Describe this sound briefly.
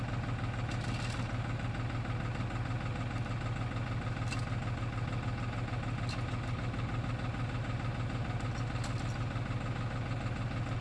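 A vehicle engine idling steadily, with an even low hum that never revs up or down.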